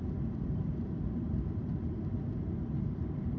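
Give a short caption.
Airbus A330-300's Rolls-Royce Trent 700 engines heard from inside the cabin, spooling up to takeoff thrust.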